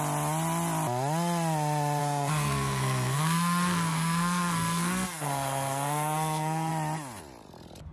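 Small chainsaw cutting through a partly rotten tree stump, its motor pitch rising and dipping as it works through the cut. Near the end it slows and falls away.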